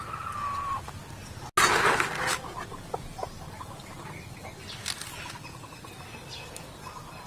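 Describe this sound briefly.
Chickens clucking on and off.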